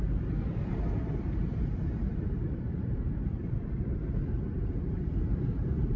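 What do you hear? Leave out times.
Steady low rumble of a car's tyres and engine heard from inside the cabin while driving along a road.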